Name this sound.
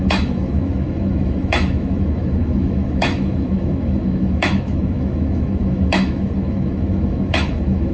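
metronome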